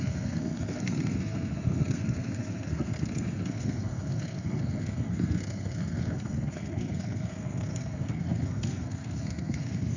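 Steady low rushing noise of a bicycle being ridden along a rough concrete path: wind buffeting the microphone mixed with tyre noise on the concrete.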